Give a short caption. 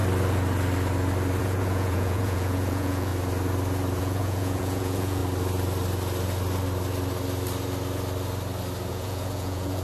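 Toro Super Recycler push mower's engine running steadily under load while cutting tall grass.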